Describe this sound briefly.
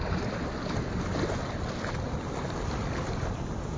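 Ocean shore break.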